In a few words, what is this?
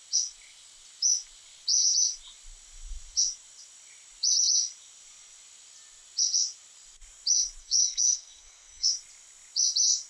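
bird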